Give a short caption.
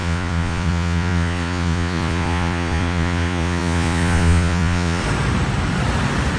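Steady rumble of road traffic, with vehicle engines passing that swell and fade.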